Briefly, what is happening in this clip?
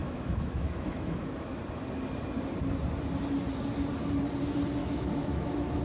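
A JR Kyushu 415 series AC/DC electric multiple unit running past along a station platform: wheels rumbling on the rails under a steady electric hum.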